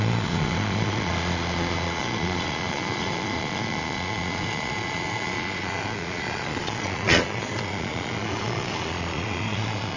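Electric hair clipper running with a steady buzz, with a single short click about seven seconds in.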